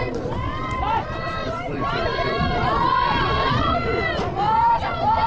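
Several women lacrosse players shouting and calling to one another on the field, many high-pitched voices overlapping.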